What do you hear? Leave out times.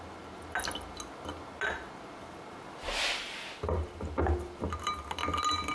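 Ice and glassware clinking as iced lemonade is assembled, with a little liquid trickling. A string of separate clinks.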